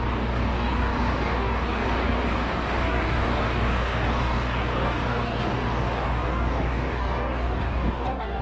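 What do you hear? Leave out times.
Diesel truck engine idling with a steady low hum that grows louder as it is approached.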